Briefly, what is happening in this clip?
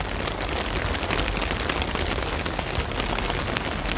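Steady rain falling, an even hiss, with a few low bumps now and then.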